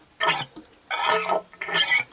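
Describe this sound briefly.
Old fork oil and air spluttering out of a Yamaha XJ900S Diversion front fork leg as the stanchion is pumped up and down over a funnel.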